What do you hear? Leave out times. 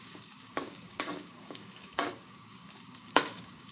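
Diced pork, garlic and onions sizzling in hot oil in a large aluminium wok while a spatula stirs, clicking and scraping against the pan.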